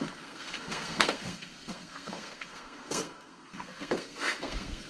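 A handful of irregular knocks and crunches, about five in all, spaced unevenly over a faint hiss; one just after the three-second mark is a thin, high-pitched click.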